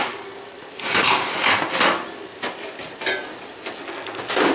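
Metal oven rack being pulled out on its runners with a towel, giving several separate sharp clicks and clinks of the wire rack and the aluminum pans on it.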